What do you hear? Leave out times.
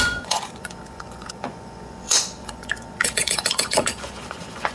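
Kitchen dishes handled on a wooden cutting board.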